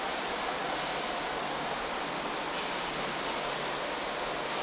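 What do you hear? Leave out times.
Paint circulation system running.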